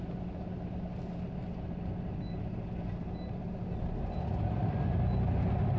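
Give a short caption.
Tyre hiss of an approaching vehicle on a wet road, growing slowly louder.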